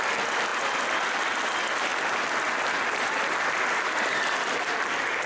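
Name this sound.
applause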